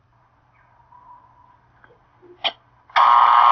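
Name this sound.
door hatch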